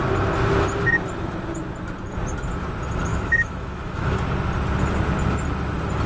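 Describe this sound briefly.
Bus engine and road noise heard from inside the cabin while the bus drives on, a steady low rumble.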